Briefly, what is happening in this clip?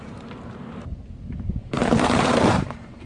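A car tyre crushing objects on asphalt.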